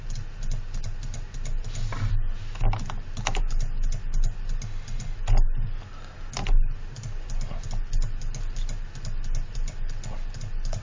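Irregular clicks and taps from a computer mouse and keyboard, as a Paint Effects brush is clicked and dragged and the B key is pressed, over a low steady hum.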